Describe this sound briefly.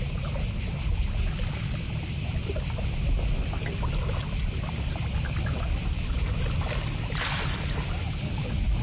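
Small Aegean Sea waves washing and lapping at the shore.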